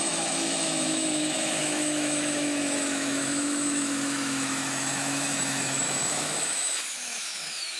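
Light Super Stock pulling tractor's turbocharged engine running flat out under load while dragging the sled, with a steady high whine over it. About six and a half seconds in, the throttle comes off: the engine note drops away and the high whine falls steadily in pitch.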